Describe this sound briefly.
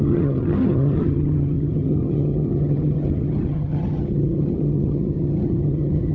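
Sport quad's single-cylinder four-stroke engine running steadily under way.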